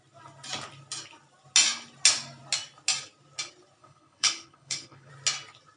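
Metal slotted spoon clinking against the side of a steel kadhai of hot oil in which a tikki is deep-frying: about nine sharp, irregular clinks, the loudest a little over one and a half seconds in.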